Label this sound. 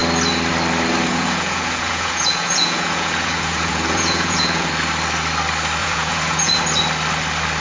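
stream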